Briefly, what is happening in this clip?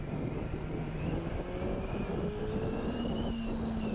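Kawasaki Z1000SX's inline-four engine running on the move, its note rising and falling a few times with throttle and gears, over steady wind and road noise.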